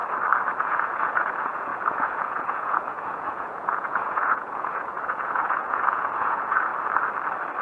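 Mountain bike riding over a snow-patched forest trail: a steady, irregular rattle and scrape of tyres and frame over the rough, wet ground.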